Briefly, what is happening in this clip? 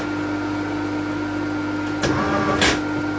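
Metal parts of a milling machine handled by hand while the fly cutter is set up.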